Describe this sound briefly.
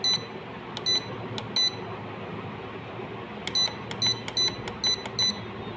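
Key-press beeps from the control panel of a manual aluminium foil induction sealing machine as its setting is stepped up button by button.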